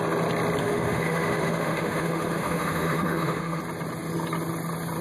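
Outboard motor running steadily at low speed with an even hum.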